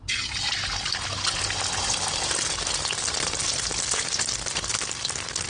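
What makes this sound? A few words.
frying egg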